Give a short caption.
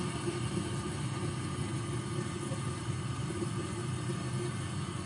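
Gas furnace draft inducer fan running with a steady low hum while the hot surface igniter heats up during the ignition sequence.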